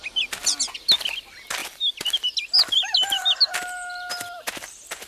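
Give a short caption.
Farmyard sounds: small birds chirping and chickens clucking.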